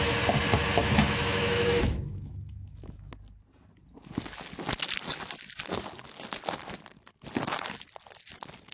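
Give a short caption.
Fuel pump dispensing diesel through a nozzle into a car's filler neck, a steady hum with a constant tone.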